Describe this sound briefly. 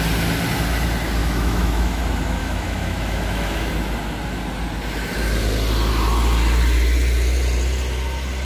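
Heavy road traffic passing close by.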